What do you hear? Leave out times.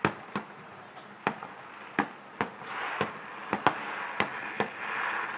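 Aerial fireworks shells bursting in the distance.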